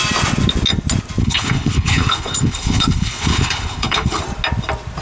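Irregular light clicks and metallic clinks of a steel sway-bar mounting bracket, bushing and bolt being handled and fitted against the axle.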